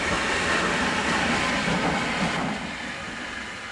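Siemens Vectron electric locomotive running light past at speed: a wash of wheel-and-rail noise that builds to its loudest about two seconds in, then falls away after about three seconds as it recedes.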